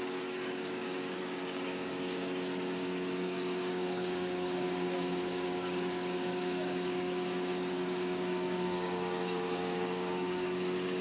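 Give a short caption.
Homemade cotton candy machine running: the 12-volt DC motor spinning the head gives a steady whine over a constant hiss as the floss is flung into the bowl.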